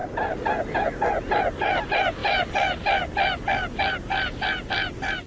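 Waterfowl honking in a rapid, even series of about three calls a second over a steady background noise, cutting off suddenly near the end.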